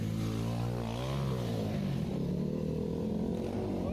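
Stunt motorcycle engine running loud and revving, its pitch climbing and dropping back about a second in, then running on.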